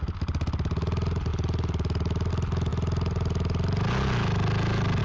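Motorcycle engine of the inline three-wheel (IL3) prototype running as it rides off-road, with a brief rev up and back down about four seconds in.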